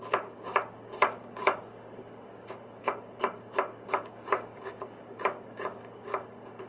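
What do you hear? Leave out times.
Kitchen knife slicing an onion on a cutting board: two single knocks of the blade on the board.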